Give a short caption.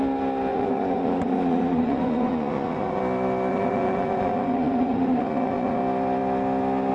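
Benelli TNT 600i's inline-four engine running at steady cruising revs on the move.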